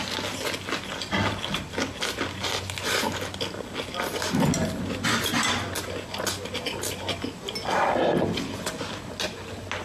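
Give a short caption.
Close-miked mukbang eating sounds: chewing and crunching of food, including a lettuce wrap, with frequent sharp clicks of chopsticks against ceramic bowls and a cup.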